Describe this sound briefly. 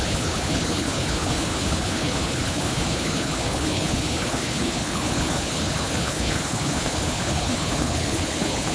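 White water of a wide, stepped waterfall pouring over rock ledges: a steady, loud rush with no let-up.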